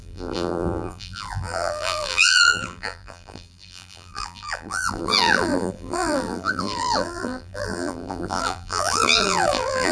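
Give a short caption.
A litter of three-week-old German Shepherd–Labrador mix puppies calling over one another: high-pitched squeals and whines that slide up and down in pitch, in short overlapping bursts, with a few low grumbles.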